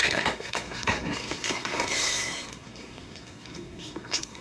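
Close handling of sauce-covered spotted babylon snails in a disposable plastic glove: crinkling of the glove and small clicks and crackles of the shells, densest in the first two seconds, with a brief hiss about two seconds in and a few fainter clicks later.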